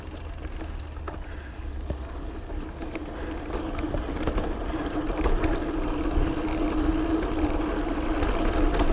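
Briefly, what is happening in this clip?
Specialized Camber Comp 650b mountain bike riding over a dirt and rock trail: tyres rolling with a steady hum and low rumble.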